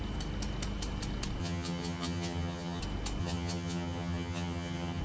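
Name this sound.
knife cutting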